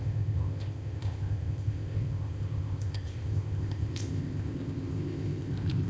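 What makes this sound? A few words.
utensils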